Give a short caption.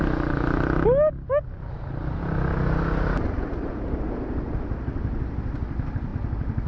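2018 Honda CB150R's single-cylinder engine running under way in traffic, with wind noise over the mic. The engine note rises briefly several times as it revs, and there are a couple of short clicks.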